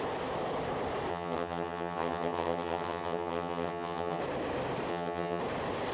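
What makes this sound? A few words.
train horn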